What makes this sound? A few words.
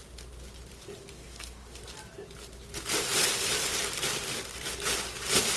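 crinkle tunnel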